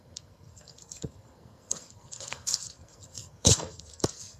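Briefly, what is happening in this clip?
Fingers crushing and crumbling dry, sandy baking-soda clumps, giving scattered crisp crunches and crackles over a soft patter of falling powder.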